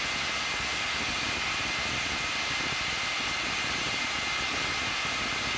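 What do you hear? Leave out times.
Westinghouse J34 turbojet running steadily at part throttle on a pontoon boat, with a high whine over the jet noise.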